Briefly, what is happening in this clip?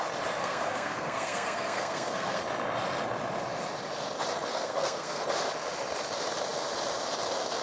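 MAPP gas hand torch burning steadily, its flame played into a casting crucible to melt scrap gold.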